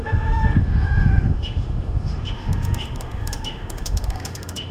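A rooster crows once, about a second and a half long, over a steady low rumble of wind on the microphone, with small birds chirping. From about two and a half seconds in comes a quick run of sharp typing clicks.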